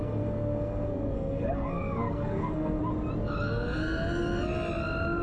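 Sherp amphibious ATV running under way, heard from inside its cabin: a loud, steady engine and drivetrain drone with a constant whine over it.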